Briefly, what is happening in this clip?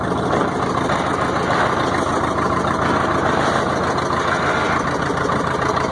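Caterpillar RD4 bulldozer's diesel engine idling steadily, running again after standing for 20 years.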